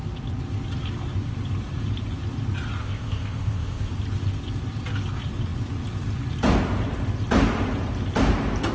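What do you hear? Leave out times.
Commercial kitchen wok range: a steady low roar from the gas burners under hissing oil in a wok of deep-frying food.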